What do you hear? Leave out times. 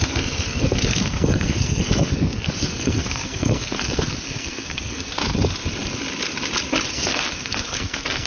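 Mountain bike riding over dry leaf-covered dirt singletrack: tyres crunching through leaves and the bike rattling over bumps, with wind on the microphone.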